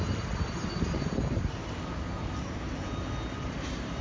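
Steady low rumble of outdoor street background noise, with no clear single event.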